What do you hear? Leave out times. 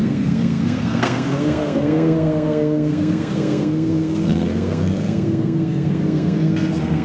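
Several banger-racing cars' engines running and revving, their pitches rising and falling as they accelerate and lift off, with a few sharp bangs of cars hitting each other.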